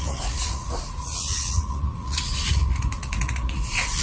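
Paper pages of a paperback coloring book being turned by hand: soft rustling swishes, with a quick run of small ticks about three seconds in as pages flick past the fingers.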